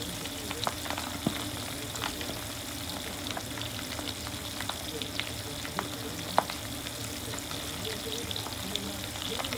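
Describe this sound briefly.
Karaage chicken deep-frying in oil in a mess tin: a steady sizzle with frequent small crackling pops.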